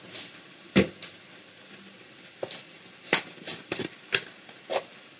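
A spoon clicking and tapping against bowls and spice containers as spice powders are spooned into a chicken marinade: about a dozen sharp, irregular knocks.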